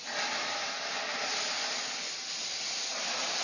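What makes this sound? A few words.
steam locomotive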